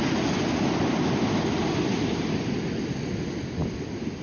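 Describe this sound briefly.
Sea surf breaking and washing onto a beach.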